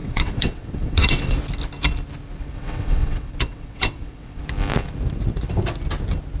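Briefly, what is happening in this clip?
Steel adjustable wrenches clicking and scraping on a valve stem nut as the stem is loosened from a cast-iron valve body.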